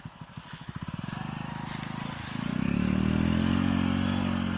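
Small motorcycle engine idling with an even putter, then revving up about halfway through as the bike pulls off into shallow water, its pitch rising and then easing back.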